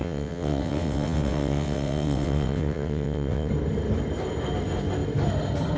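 Ghost train ride car rumbling steadily along its track, with a faint thin high whine above the rumble.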